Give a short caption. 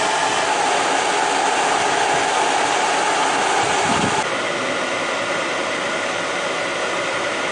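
Steady loud hiss of air escaping from the open air release valve on a Jandy CL580 cartridge filter lid as the pool pump pressurises the filter.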